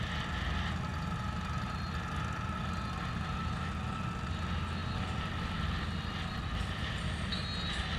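Low, steady rumble of motorcycle engines running at slow speed in a mass ride, with a few light ticks near the end.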